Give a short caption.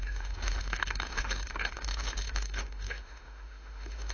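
Wind buffeting the microphone and water rushing and spraying along a Gypsy sailing dinghy's hull as it sails fast on a reach in strong wind, with many sharp knocks and rattles from the boat.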